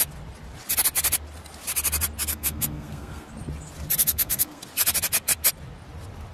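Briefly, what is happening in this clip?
Aerosol spray paint can laying a coat on metal telephone bell parts.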